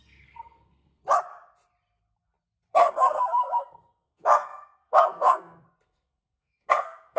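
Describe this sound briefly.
Small dog barking repeatedly at the camera in short volleys of two to four barks.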